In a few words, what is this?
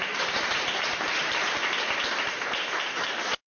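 applause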